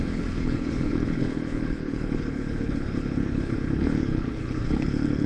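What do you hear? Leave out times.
TaoTao TBR7 motorcycle's single-cylinder engine running under way.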